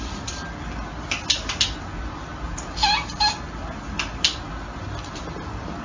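A cat giving two short, high-pitched meows about three seconds in, with a few brief clicks before and after.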